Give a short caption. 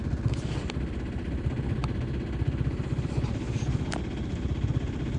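Shipman 28 sailboat's engine running steadily while motoring, a constant low drone, with a few faint clicks over it.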